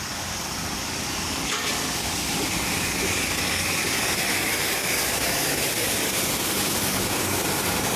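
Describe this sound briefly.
A vehicle passing by.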